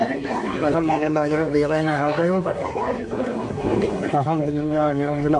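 A crowd of voices talking and chanting, with a voice holding long steady notes, once for nearly two seconds about half a second in and again near the end.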